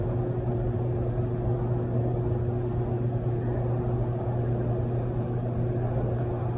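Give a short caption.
Steady low machine hum over a faint even rush, unchanging throughout, from the hydroelectric dam's powerhouse just upstream.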